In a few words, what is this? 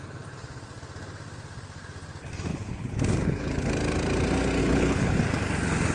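motor-dog engine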